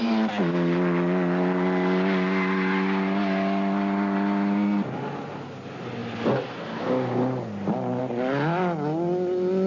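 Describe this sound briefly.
Rally car engines driven hard on a loose dirt special stage. They hold high revs.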